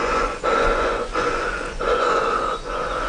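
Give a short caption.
A man breathing hard after a fright: quick, shaky breaths that grow slower and further apart.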